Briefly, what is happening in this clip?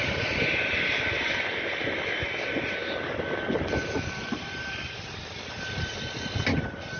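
Track-guided ride car running along its guide rail, a steady rumble with a thin high whine that keeps cutting in and out. A few sharp knocks sound as it goes.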